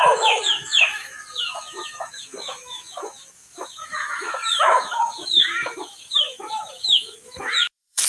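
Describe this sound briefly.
Chicken clucking: a rapid run of short falling calls, with fuller squawk-like clucks in two spells.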